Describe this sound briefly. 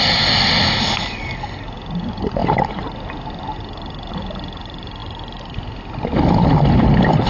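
Scuba diver breathing through a regulator, recorded underwater inside a camera housing.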